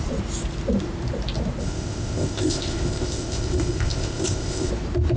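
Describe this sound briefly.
A sheet of paper being handled and folded by hand.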